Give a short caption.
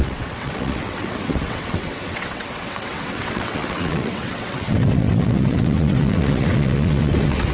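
Thunder rumbling over steady rain.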